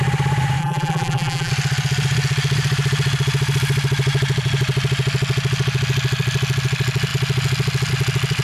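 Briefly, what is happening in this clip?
Ducati Panigale's Superquadro V-twin starting to warm up the oil.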